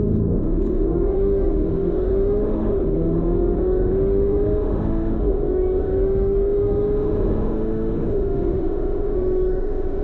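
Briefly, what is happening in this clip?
Tuned 840 hp Lamborghini Urus twin-turbo V8 with a Novitec exhaust accelerating at full throttle from a standstill, heard from inside the cabin: the engine note rises through each gear, broken by six quick upshifts, and each gear lasts longer than the last.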